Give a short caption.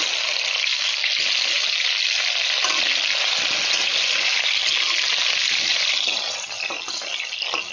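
Potato and pointed gourd pieces sizzling as they fry in hot oil in an aluminium kadai, turned now and then with a metal spatula.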